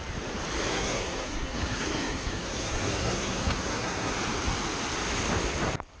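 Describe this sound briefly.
Small Baltic Sea waves breaking and washing up a sandy shore, with wind buffeting the microphone.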